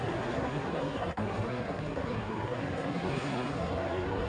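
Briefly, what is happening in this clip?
Busy city street ambience: steady traffic noise with crowd hubbub.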